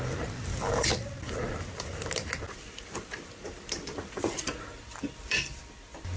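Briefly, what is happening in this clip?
Handling sounds of a black plastic cable drag chain and braided cable in gloved hands: faint rustling with scattered sharp clicks.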